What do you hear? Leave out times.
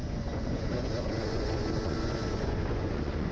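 A 23 hp go-kart engine running hard at speed, its note climbing and dropping several times as the kart speeds up and slows, over a constant low rush of noise.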